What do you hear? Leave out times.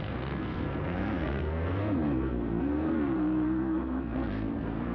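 Racing dirt bike's engine heard up close, its pitch rising and falling again and again as the throttle is worked on and off over rough ground, with a steady low rumble underneath.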